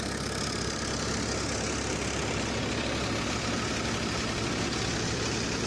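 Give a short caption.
NJT multicrop groundnut thresher running steadily, driven by its engine: a continuous, even machine din with a low engine hum.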